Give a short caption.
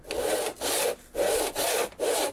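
Hand backsaw in a miter box cutting through a wooden board, in a steady, even rhythm of push-and-pull strokes.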